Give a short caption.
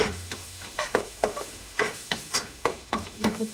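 A perforated steel ladle scrapes and clinks against a steel pot in quick, irregular strokes, stirring tomato paste and spices frying in hot oil. The masala sizzles steadily underneath.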